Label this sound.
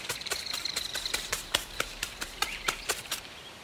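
bird ambience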